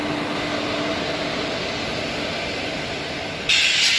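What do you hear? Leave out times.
Electric locomotive-hauled passenger train passing close by: a steady hum under the running noise of the locomotive and the clatter of coaches rolling past, growing louder as the train draws level.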